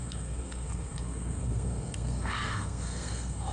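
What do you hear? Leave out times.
Steady high-pitched insect drone, with scattered sharp clicks and a few short crunchy noises of a person chewing grilled frog.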